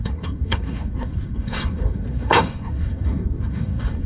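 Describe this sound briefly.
Hex key loosening the handle screws of a CPS TRS21 vacuum pump: faint metal ticks and scrapes.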